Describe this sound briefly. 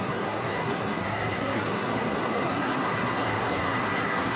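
Diesel engines of farm tractors, among them a New Holland TS100, running steadily as the tractors drive slowly past one after another.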